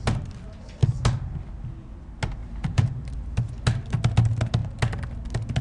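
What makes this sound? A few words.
keyboard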